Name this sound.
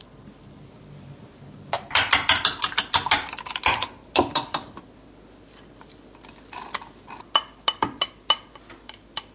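knife chopping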